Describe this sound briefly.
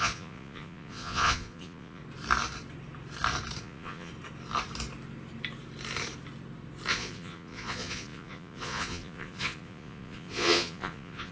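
Green wood being hand-carved into a spoon. A hook knife scrapes quick small cuts inside the bowl.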